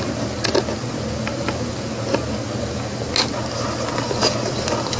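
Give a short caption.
Newborn Ragdoll kittens crawling over a cloth pad.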